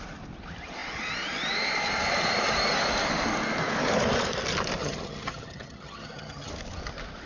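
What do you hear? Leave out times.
Brushless electric motors of radio-controlled short-course trucks whining, the pitch climbing and falling with the throttle as they run over dirt.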